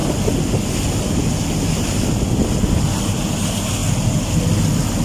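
Steady wind buffeting the microphone and water rushing past the hull of a motorboat under way, with a low rumble underneath.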